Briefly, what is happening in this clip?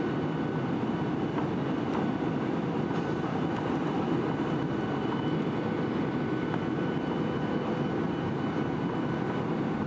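Steady cabin roar inside a Boeing 737-800 in flight: its CFM56-7B turbofan engines and the rush of air over the fuselage, heard as a constant deep rush with a faint steady whine above it.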